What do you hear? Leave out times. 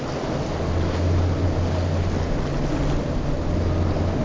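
Boat engines running over the noise of waves and surf at a rough inlet, with wind buffeting the microphone.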